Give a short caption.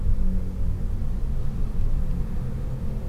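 Low rumble of movement and handling noise.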